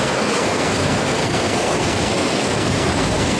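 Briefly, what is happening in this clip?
Large river waterfall rushing steadily, a loud unbroken wash of falling water.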